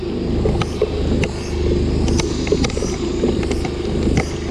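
Motorcycle engine running steadily at low road speed, with irregular knocks and rattles from the bike jolting over a badly broken road surface.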